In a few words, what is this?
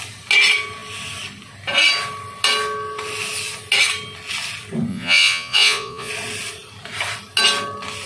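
spatula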